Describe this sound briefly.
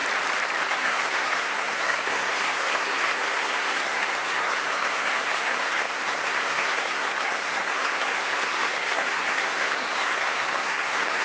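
A large audience applauding steadily after a performance.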